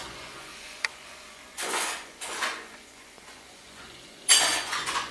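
Scattered clinks and rattles of hard objects being handled: a single click about a second in, a softer rattle around two seconds, and a louder, bright rattle about four and a half seconds in.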